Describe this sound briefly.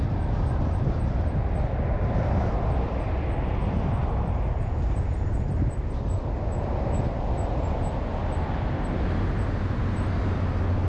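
Car driving on a road.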